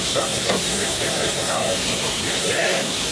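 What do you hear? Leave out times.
Chopped steak sizzling steadily on a hot flat-top griddle, with a few clicks and scrapes of a metal utensil moving the meat.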